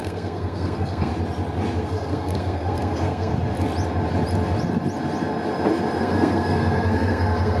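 Korail DEL4425 diesel locomotive running on its own, its diesel engine making a steady pulsing drone over wheel and rail noise. It grows gradually louder as it approaches.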